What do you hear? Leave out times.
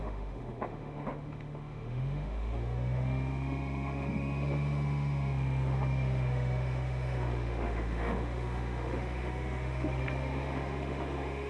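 Lifted 4x4 truck's engine working under load as it crawls over rocks.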